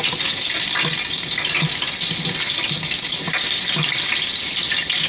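Tabletop deep fryer heating its oil under the closed lid: a steady hiss with fine crackling, and a few soft knocks.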